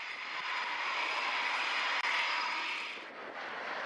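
RAF Eurofighter Typhoon jets flying past in formation: loud jet engine noise with a steady high whine, swelling to a peak about two seconds in and then dropping away suddenly about three seconds in.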